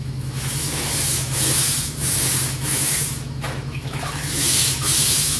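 Rhythmic scrubbing strokes on a wet, rusty cast iron table saw extension wing, the rust coming right off, about one to two strokes a second with a short pause near the middle. A steady low hum runs underneath.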